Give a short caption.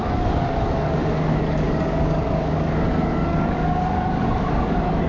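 Racing kart engine at full racing load, its pitch climbing and falling as it revs up along straights and drops off into corners, with two marked drops in revs along the way.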